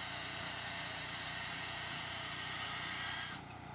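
Power drill running steadily, boring pilot holes for lag bolts into the wooden stair frame; the sound cuts off sharply about three and a half seconds in.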